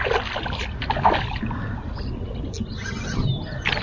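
Small hooked tararira (wolf fish) thrashing at the water's surface, making a few short, irregular splashes.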